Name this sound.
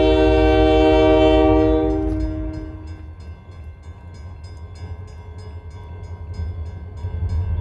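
train horn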